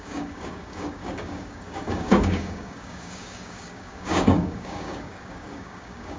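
Sheet-metal blower housing with its new motor being slid and lined up into the furnace cabinet: scraping and rubbing, with two loud clunks about two seconds apart near the middle.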